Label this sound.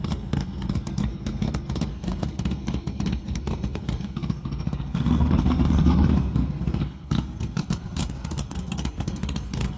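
car engine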